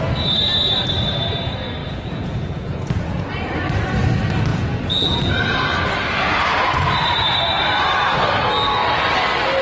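Volleyball rally on a gym court: sharp hits of the ball about two and a half and three and a half seconds in, sneakers squeaking on the hardwood floor several times, and players and spectators calling out and cheering in the second half.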